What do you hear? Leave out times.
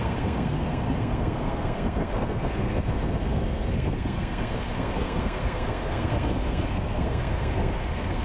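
Passenger train running on the rails, heard from aboard: a steady loud rumble with wheels clacking over rail joints.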